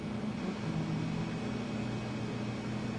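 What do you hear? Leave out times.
Steady low hum of bakery kitchen equipment.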